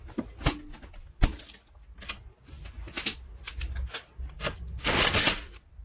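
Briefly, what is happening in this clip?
Metal tools and parts clinking and knocking at irregular intervals.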